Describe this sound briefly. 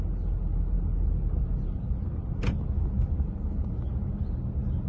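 Car engine and road noise heard from inside the cabin while driving.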